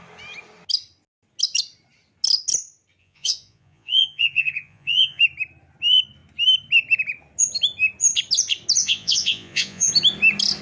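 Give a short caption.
Long-tailed shrike (cendet) singing: a fast series of sharp, high chattering notes.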